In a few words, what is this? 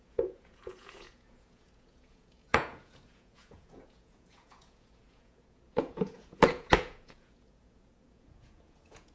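kitchen utensils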